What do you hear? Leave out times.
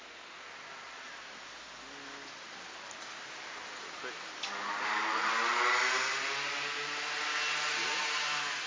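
A car drives past close by on a wet street.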